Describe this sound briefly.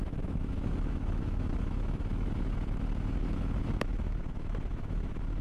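2014 Harley-Davidson Dyna Fat Bob's air-cooled V-twin running steadily at cruising speed, heard from the rider's helmet together with wind on the microphone.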